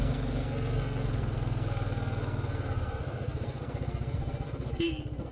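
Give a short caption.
Royal Enfield Classic 350's single-cylinder engine running as the motorcycle rides along.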